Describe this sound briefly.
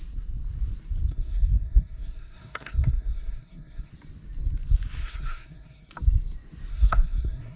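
Insects making a steady high-pitched drone, one unbroken tone, with scattered light clicks and knocks and a low rumble underneath.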